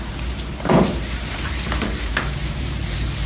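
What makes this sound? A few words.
whiteboard eraser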